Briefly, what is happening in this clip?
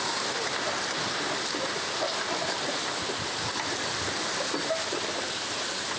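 Steel Martin Ditcher, an early-1900s road ditcher, being dragged on its side in the transport position over dry grass and dirt.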